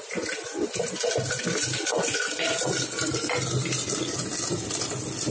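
Boiled mutton pieces and their liquid tipped off a plate into a clay pot of hot masala: wet splashing and plopping as the meat slides in, with a few sharp clinks near the middle.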